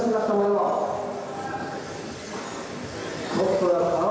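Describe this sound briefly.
A man talking steadily, in the manner of live race commentary.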